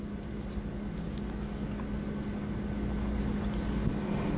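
Muffled rubbing and handling of a microplush polyester throw blanket moved close to the microphone, a low rumble that slowly grows louder, over a steady low hum, with one sharp click about four seconds in.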